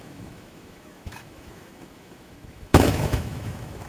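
Aerial firework shell going off with one loud boom about three seconds in, its sound trailing off over about a second with a few smaller pops. A faint thud comes about a second in.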